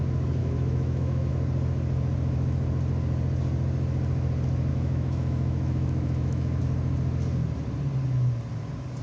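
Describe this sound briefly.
Irish Rail 29000 class diesel multiple unit running, heard from inside the passenger saloon: a loud, steady low engine drone with rumble.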